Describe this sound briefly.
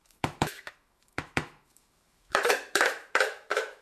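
Kitchen handling sounds: a spoon scraping potato salad out of a mixing bowl into a plastic storage container.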